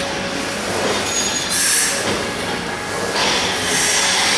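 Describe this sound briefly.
Six-line plastic bag making machine running: a steady mechanical din of rollers and drives, with high whining tones that rise and fall and a few sharp clicks.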